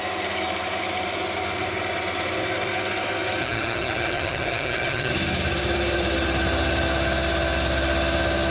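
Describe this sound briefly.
A few light knocks and scrapes as swarf is brushed off the work.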